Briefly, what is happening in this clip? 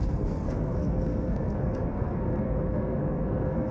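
Las Vegas Monorail train running, heard from inside the car.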